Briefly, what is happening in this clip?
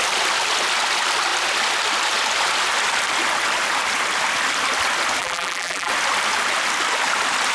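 Small woodland waterfall and stream, open water not yet frozen over, rushing steadily over rocks.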